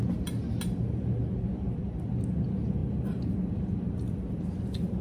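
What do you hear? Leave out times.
Steady low room hum with a few faint clinks of a metal spoon against a dish during a meal.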